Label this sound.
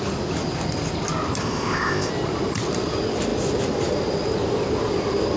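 cleaver chop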